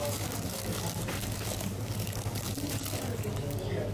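Indistinct background voices over a steady low hum and a continuous rustling hiss that eases off near the end.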